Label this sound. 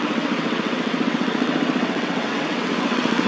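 engine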